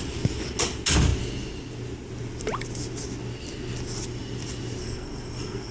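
A sharp knock about half a second in, with a couple of lighter clicks just before it, then two faint short rising squeaks over a steady low hum.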